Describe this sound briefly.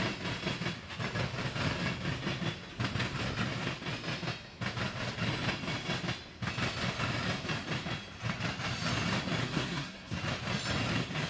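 Freight train of loaded covered hopper grain cars rolling past, its steel wheels clacking and rumbling over the rail joints.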